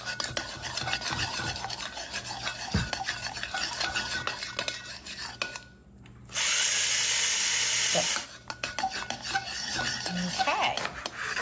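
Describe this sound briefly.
A spoon stirring thick dressing in a ceramic bowl.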